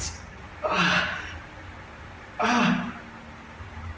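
A man's heavy breathing under strain while pressing dumbbells overhead: a short sharp breath at the start, then two forceful voiced exhalations, about a second and about three seconds in, one per rep. This is the effort of working near muscle failure.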